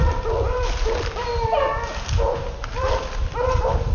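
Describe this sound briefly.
A pack of beagles baying, several dogs calling at once in overlapping, wavering yelps and howls throughout. Dry leaves crunch underfoot now and then beneath the baying.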